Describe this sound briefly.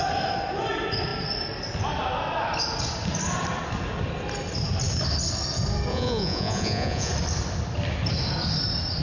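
Indoor basketball play: a basketball bouncing on a wooden gym floor, with short high sneaker squeaks and players and spectators calling out, all echoing in the hall.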